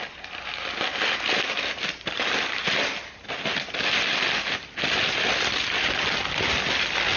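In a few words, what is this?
wrapping paper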